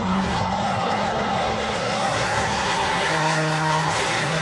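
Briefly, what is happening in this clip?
Several historic racing car engines running hard as a pack laps the circuit. Their overlapping notes slowly slide up and down in pitch as the cars accelerate and ease off.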